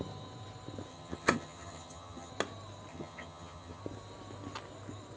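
Close-miked mouth sounds of someone eating fried gourami by hand: scattered sharp chewing clicks and lip smacks, the loudest about a second in and another just under two and a half seconds in, over a steady low hum.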